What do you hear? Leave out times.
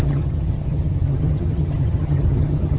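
Steady low road and engine rumble inside a moving car's cabin while driving.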